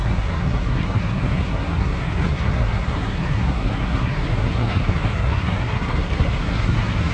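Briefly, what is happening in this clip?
Cat crawler excavator's diesel engine running with a steady low rumble as the machine works.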